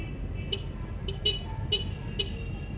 Ghayt Al Adah, Abdeen, Al-Qahira, Ägypten - Kobri Al Azhar Traffic Jam
Recorded on may 1st 2012 about 1.30pm. Sitting in a cab within traffic jam. Honking, motorcycle driving between the cars, running engine of the cab. Zoom H4N internal mircrophones.